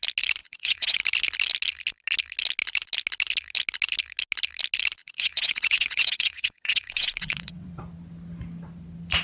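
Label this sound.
LEGO bricks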